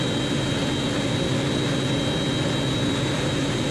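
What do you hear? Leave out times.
BAC 167 Strikemaster's single Rolls-Royce Viper turbojet running at taxi power, heard from the cockpit.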